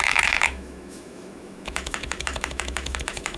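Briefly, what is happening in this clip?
Typing on a Qwertykeys QK75 mechanical keyboard with lubed Gazzew Black Boba U4T tactile switches on a POM plate, Owlabs stabilizers and PBT keycaps. A run of ordinary typing first.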